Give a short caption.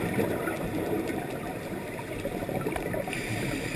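Muffled underwater noise of water and scuba bubbles, heard through an action camera's housing during a dive.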